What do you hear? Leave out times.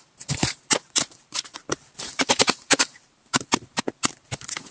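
Quick, irregular crackling and snapping of dry stalks, leaves, soil and roots as cassava plants are pulled up and their roots broken off.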